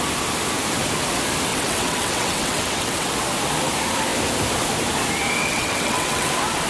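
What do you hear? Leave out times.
Water slides' recirculating water rushing down the troughs and churning into the run-outs: a loud, even rush of water.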